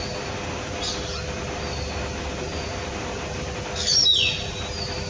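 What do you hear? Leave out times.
Common hill myna calling.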